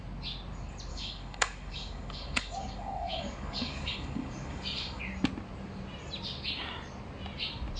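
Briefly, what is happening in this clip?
Small birds chirping over and over in the background, with about five sharp clicks spread through, as the top vent slider of a KYT TT-Course motorcycle helmet is pushed open and shut.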